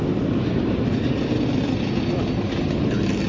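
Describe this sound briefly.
Covered hopper cars of a freight train rolling past: a steady, loud rumble of steel wheels on rail with scattered clicks over the joints.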